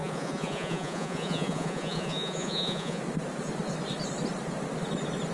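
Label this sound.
bird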